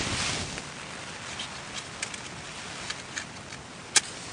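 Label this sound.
wind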